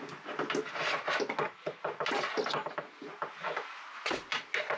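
Wire strippers working on a cable and tools being handled and set down on a wooden surface: a string of irregular sharp clicks and knocks.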